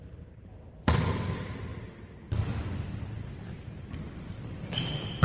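A volleyball being struck three times in a rally on an indoor court: sharp, echoing smacks about a second in, about two and a half seconds in and near the end. Between the second and third hits, athletic shoes squeak several times on the gym floor.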